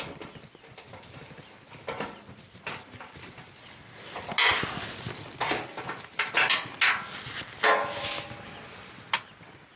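Headlight wiring plugs being worked loose and pulled apart by hand: a string of short plastic clicks and knocks, some with a brief squeak, the loudest about halfway through.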